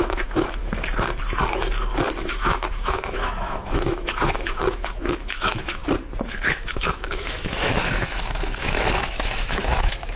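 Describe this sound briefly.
Biting and chewing a slab of refrozen shaved ice: dense, continuous crunching and crackling of ice between the teeth.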